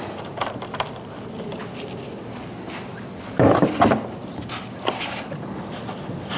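Foam bumper absorber being pressed into place by gloved hands, with two sharp knocks a little past halfway and a few faint clicks and rustles around them.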